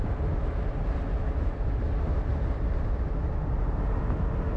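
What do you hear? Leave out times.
Ferrari California's 4.3-litre V8 running at steady highway speed, a constant engine hum over low road rumble.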